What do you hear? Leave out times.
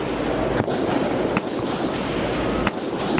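Machine guns firing full-auto: rapid strings of shots, overlapping and nearly unbroken, with brief gaps between bursts in places.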